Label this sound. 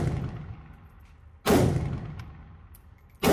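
gunshot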